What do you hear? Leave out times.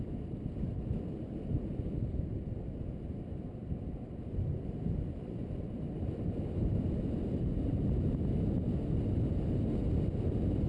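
Wind buffeting the microphone of a camera on a bicycle speeding downhill.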